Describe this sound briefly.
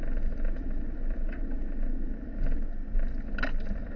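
Cabin of a 1995 Mitsubishi Delica 2.8 turbodiesel driving along a rough, muddy green lane: a steady engine and tyre rumble with scattered knocks and rattles from the body and suspension.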